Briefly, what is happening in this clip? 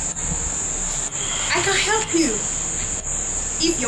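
Crickets chirping in an unbroken high-pitched night drone.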